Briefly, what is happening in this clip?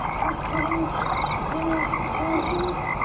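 Frogs croaking: short, repeated calls overlapping one another, over a steady, pulsing high trill and a dense background hiss.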